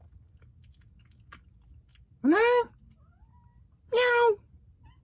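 Domestic cat meowing twice, two loud calls of about half a second each that rise and then fall in pitch: a hungry cat asking for food.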